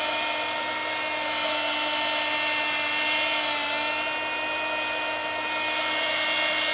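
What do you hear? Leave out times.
Handheld heat gun running with a steady fan-motor whine, drying a freshly poured layer of acrylic paint.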